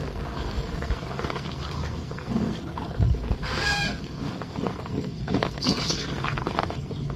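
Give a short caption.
Domestic geese honking a few times.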